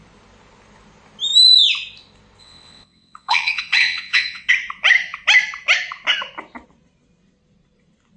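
A young puppy crying: one high whine that rises and falls about one and a half seconds in, then a run of about ten quick, falling yelps over some three seconds.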